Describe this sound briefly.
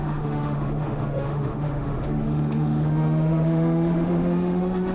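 Škoda Favorit rally car's four-cylinder engine heard from inside the cabin on a stage run, held at high revs and sweeping up through several hard accelerations with drops at the gear changes, easing briefly in between.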